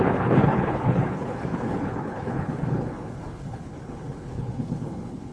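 Rolling thunder rumble that swells once just under half a second in and then fades away steadily over several seconds.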